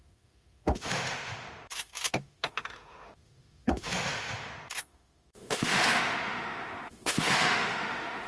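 Shots from a .30-30 Winchester lever-action rifle (Glenfield Model 30A, a Marlin 336) with a 20-inch barrel: one sharp report about a second in and another about four seconds in, with a quick run of metallic clicks between them as the lever is cycled to chamber the next round. Two more reports follow in the second half, each trailing off in a long, rolling echo.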